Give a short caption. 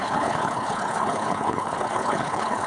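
Preheating gas burner of an SKV thermit rail-welding set burning steadily inside the mould at the rail joint, a loud, even roar that runs on without a break.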